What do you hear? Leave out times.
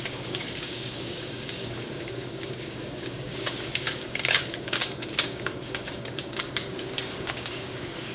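Hands sprinkling seasoning over raw goose breasts in water in a slow-cooker crock and working it into the wet meat: scattered small crackles and soft wet squishes over a steady low hum.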